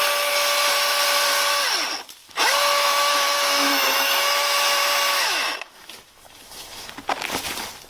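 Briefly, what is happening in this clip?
Milwaukee M18 cordless electric chainsaw running at a steady high whine as it rips lengthwise through a log.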